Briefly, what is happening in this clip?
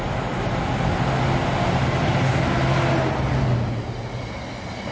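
A GB Railfreight Class 66 ('shed') diesel locomotive running loud through the station.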